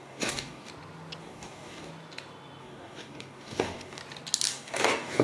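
A utility knife slicing the packing tape on a cardboard box, one short scratch under half a second in; then the cardboard box being handled and its flaps opened, a run of scrapes and knocks with the loudest near the end.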